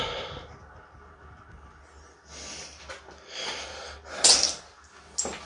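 A lifter breathing hard between heavy barbell squat sets, in separate forceful, noisy breaths about a second or so apart, the loudest about four seconds in.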